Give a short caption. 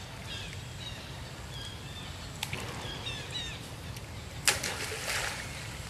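Outdoor pond ambience.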